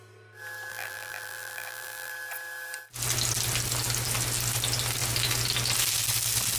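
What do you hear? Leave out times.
Chive and squid pancakes sizzling in hot oil in a frying pan.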